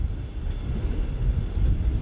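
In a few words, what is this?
train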